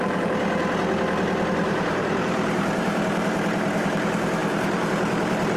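Farm tractor engine running steadily as the tractor drives along, towing a trailer of logs.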